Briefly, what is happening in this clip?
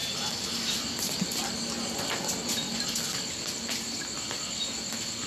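Night insects trilling steadily in a high, unbroken drone. Scattered light clicks and taps of chopsticks on bowls and the pot come through it.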